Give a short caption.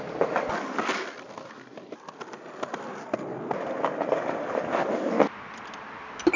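Skateboard wheels rolling with a steady rough grind over coarse pavement, broken by sharp clacks of the board hitting the ground.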